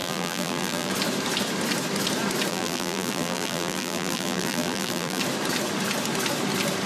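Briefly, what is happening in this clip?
High-speed box packing (cartoning) machine running.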